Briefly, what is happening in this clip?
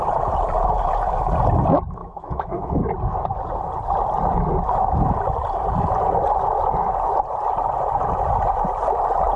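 Muffled water noise recorded by an underwater camera.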